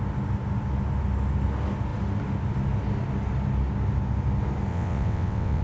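Steady low mechanical rumble and hum, with a thin steady whine above it.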